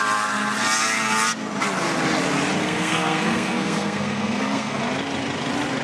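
Several autocross race cars of the over-1600 cc class racing on a dirt track, their engines revving hard with notes rising and falling as they shift and pass. One high-revving engine note drops away suddenly about a second in.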